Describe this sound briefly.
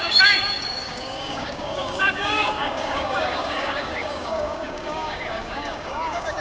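Referee's whistle.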